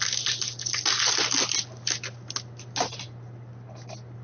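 A hockey card pack's wrapper crinkling as it is torn open: a dense run of rustling for about three seconds, then a few faint clicks of cards being handled.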